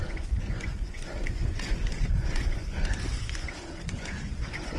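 Mountain bike being ridden up a rocky trail section: tires grinding and bumping over rock with scattered rattles and clicks from the bike, under a steady rumble of wind on the microphone.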